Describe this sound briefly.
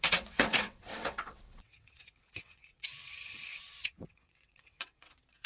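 Workshop assembly sounds: irregular knocks and clatter of metal parts being handled and set down.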